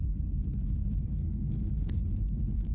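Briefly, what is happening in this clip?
Car driving, heard from inside the cabin: a steady low rumble of engine and road with tyre noise and small rattling clicks.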